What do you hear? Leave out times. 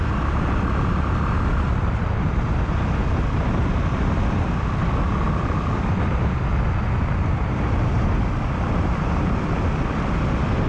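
Honda Clubman single-cylinder motorcycle engine running steadily on the move, mixed with a steady rush of wind noise on the microphone.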